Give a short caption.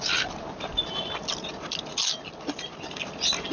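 Close-up eating sounds: fingers mixing and squishing rice with chicken curry on a plate.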